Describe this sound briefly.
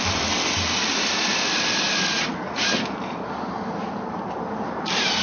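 Power drill-driver running in bursts as it drives small screws through a fiberglass reinforcing band into a horse's hoof wall.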